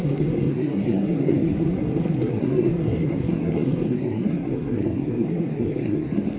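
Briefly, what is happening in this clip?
Steady cabin noise of a passenger jet in flight: a loud, unchanging rumble of engines and airflow.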